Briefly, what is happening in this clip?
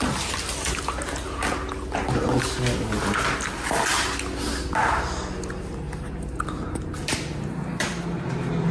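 Scattered rustles, taps and clicks of vinyl decal sheets and plastic motorcycle body panels being handled and peeled on a countertop.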